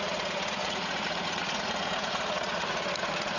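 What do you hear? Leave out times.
Honda 7.5 hp four-stroke outboard motor running steadily.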